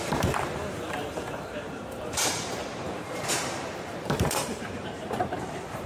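Sharp knocks of foosball play, the ball struck by the rod men and clacking against the table, four times with the loudest a double knock near the end. Under them runs a steady murmur of voices in a large, echoing hall.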